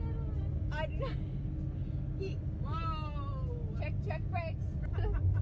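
Steady low road and engine rumble inside a moving truck's cabin, with women's voices talking and one drawn-out, falling exclamation a few seconds in.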